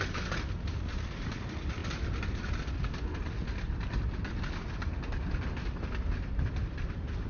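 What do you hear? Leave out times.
Street noise heard while walking: a steady low rumble with the rattle of small wheels rolling on the asphalt from a rolling suitcase and a shopping cart.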